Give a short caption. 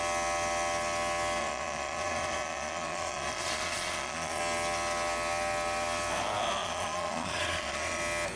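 Small airbrush compressor running with a steady hum, with the hiss of air from the airbrush blowing across wet acrylic paint.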